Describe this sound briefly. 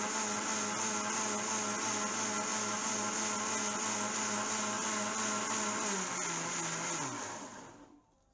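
Preethi Zodiac mixer grinder running steadily at speed, grinding boiled tomatoes to a puree in its steel jar.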